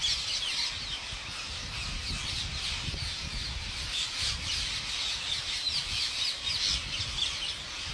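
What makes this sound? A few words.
parakeet flock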